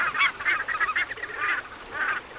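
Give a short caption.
Two recordings of geese calling. The first is a flock honking and cackling, with sharp clicks among the calls.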